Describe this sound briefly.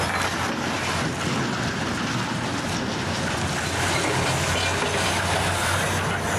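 Liebherr R 960 crawler excavator's diesel engine running steadily under load, with the scraping, cracking and clattering of concrete rubble and rebar as its demolition grab breaks up and lifts a concrete foundation.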